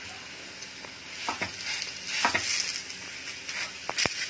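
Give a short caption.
Stuffed radish paratha sizzling in oil in a non-stick frying pan, with a spatula scraping, pressing and tapping on it at irregular intervals.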